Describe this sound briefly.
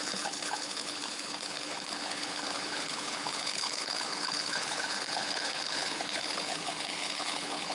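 Tin-can pop-pop boat's candle-heated boiler diaphragm popping rapidly and evenly as the steam engine runs.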